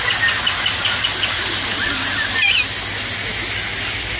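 Small waterfall splashing into a pond with a steady rush, and birds calling over it: a quick run of short chirps in the first second and a half, and one louder call about two and a half seconds in.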